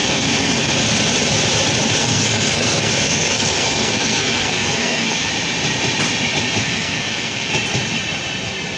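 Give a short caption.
AC three-tier passenger coaches of an Indian Railways express rolling past at speed: a steady rumble and hiss of steel wheels on rail, with clicking over the rail joints.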